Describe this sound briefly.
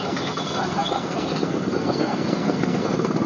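People talking over steady street traffic noise.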